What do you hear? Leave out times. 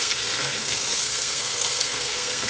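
Bathroom sink tap running steadily while hands splash water over a face, rinsing off a foaming cleansing mask.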